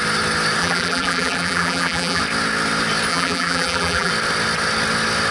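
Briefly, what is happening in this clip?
Lambretta SX200 scooter's two-stroke single-cylinder engine running under way, heard from the saddle, with wind and road rush.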